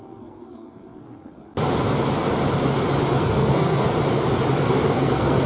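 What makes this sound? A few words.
river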